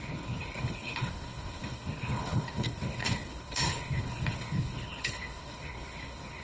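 Small clicks and taps of a powder-coated metal toy truck cab and its grille insert being handled and fitted together by gloved hands, over soft rubbing from the gloves. The sharpest clicks come a little past the middle.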